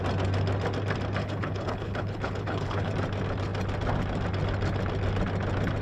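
Electric anchor windlass running, with the anchor chain rattling link by link over the gypsy and a steady low hum under the rapid clatter.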